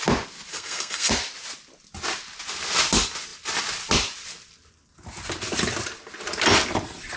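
Clear plastic wrap crinkling and rustling in irregular bursts as parts are unwrapped by hand from a cardboard box, with a brief pause about four and a half seconds in.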